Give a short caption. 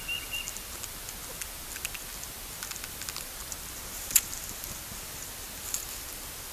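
Wild turkey gobblers gobbling.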